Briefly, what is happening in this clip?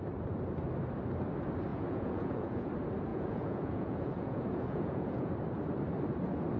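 Continuous low rumbling roar from the burning port warehouse and its rising smoke column just after the first, smaller explosion.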